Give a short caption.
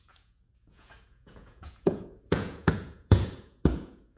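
A hand pounding on a Tesla Model 3's side window: a series of sharp knocks in irregular bunches of two to six, with short pauses between the bunches.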